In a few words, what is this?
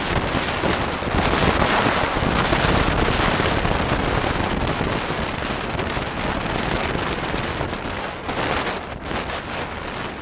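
wind noise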